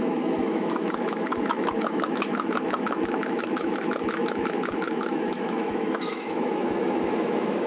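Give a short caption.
A knife chopping vegetables inside a steel tumbler.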